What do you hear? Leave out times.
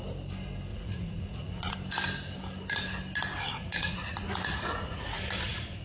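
A metal spoon clinking and scraping against a ceramic bowl while thick nettle soup is spooned out of it onto a plate.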